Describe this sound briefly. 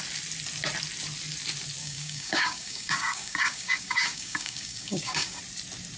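Metal fork scraping melted raclette cheese out of a small non-stick raclette pan onto potatoes.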